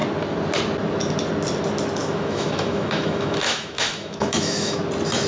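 Irregular small clicks and taps as hands handle the plastic and metal parts, ribbon cables and chassis of an opened Pioneer DDJ-1000 DJ controller during reassembly, over a faint steady hum.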